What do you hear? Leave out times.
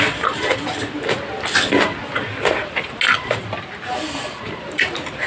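Close-up sounds of a person eating tomato rice by hand: chewing and wet mouth sounds, broken by a few short sharp clicks.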